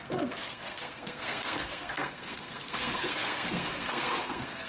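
Plastic shopping bag rustling and crinkling in uneven bursts as toy groceries are put into it and it is handled.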